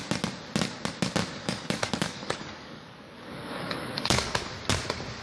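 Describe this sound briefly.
Aerial fireworks display.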